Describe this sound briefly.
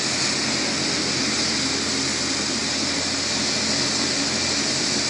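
Loud, steady helicopter noise: the turbine and rotor run evenly, with a high hiss over a low drone.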